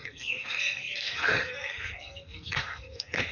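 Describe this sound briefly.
Footsteps on a hard floor.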